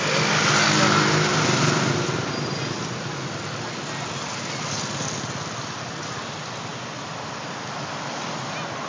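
Street traffic of small motor scooters and motorbike-drawn tuk-tuks with a few cars. One passes close with its engine audible in the first couple of seconds, then a steady traffic hum.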